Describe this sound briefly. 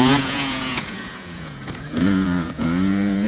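Small dirt bike engines running on a motocross track, revving up and dropping back again and again as the riders accelerate, shift and brake.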